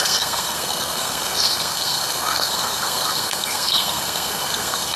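House sparrows giving a few short, faint chirps over steady outdoor background hiss. There is a brief fluttering rustle right at the start as one sparrow spreads and shakes its wings, and a single sharp tick about three and a half seconds in.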